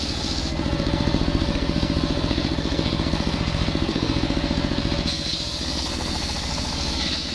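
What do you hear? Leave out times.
Engine-driven circular saw bench running steadily while ripping coconut wood into planks. The engine drone stays on throughout, and the tone of the sawing shifts several times as boards are fed through the blade.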